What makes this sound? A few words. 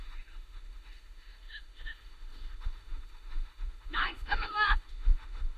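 vocal call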